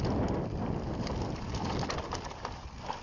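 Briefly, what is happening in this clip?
Mountain bike riding fast down a dirt forest trail: wind buffeting the camera microphone over the steady rumble of the tyres, with frequent clicks and clacks from the bike rattling over bumps.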